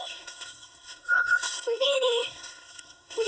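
A girl's voice making short wordless calls and coos to a pet dog, with a brief high whistle about a second in.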